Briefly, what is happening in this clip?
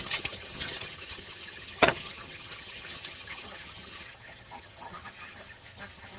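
Ducks quacking.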